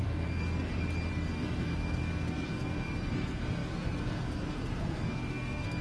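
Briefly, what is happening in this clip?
Small toilet roll paper making production line running non-stop: a steady machine drone with a low hum and a faint high whine.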